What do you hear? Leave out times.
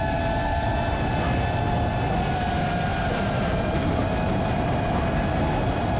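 Brushless motors and propellers of an Emax Babyhawk II HD 3.5-inch FPV quadcopter whining steadily in flight.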